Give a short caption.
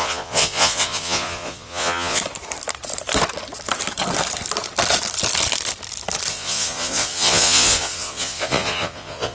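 Plastic shrink-wrap being picked at, torn and crinkled off a cardboard trading-card box, in many sharp irregular crackles.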